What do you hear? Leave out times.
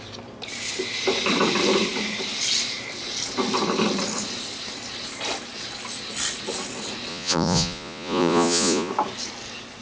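Handheld sprayer spraying water onto an alloy wheel as a rinse.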